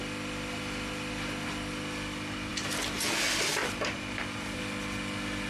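Steady electrical hum of workbench equipment, broken about two and a half seconds in by a brief rustle and crackle of a paper sheet being handled: a printed schematic picked up.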